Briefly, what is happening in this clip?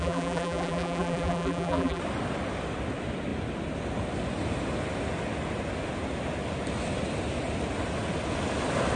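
Ocean surf breaking and washing up a sandy beach.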